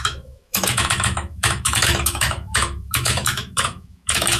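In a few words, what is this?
keyboard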